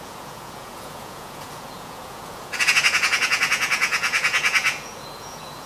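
Eurasian magpie giving its harsh rattling chatter, one burst of about two seconds at roughly eight notes a second starting about two and a half seconds in. It is the alarm or mobbing call, aimed at the cat perched close by.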